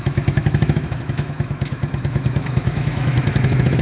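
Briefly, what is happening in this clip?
Homemade mini tractor's single-cylinder Bajaj Platina motorcycle engine idling with an even putter.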